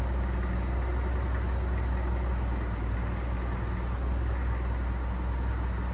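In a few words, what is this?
forklift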